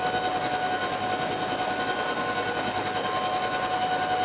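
Helicopter turbine engine and rotor running steadily on the ground, heard from inside the open cabin: a loud, even rush with a steady high whine.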